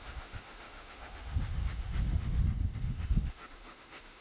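German Shepherd panting close to the microphone, heaviest from about one and a half to three and a half seconds in.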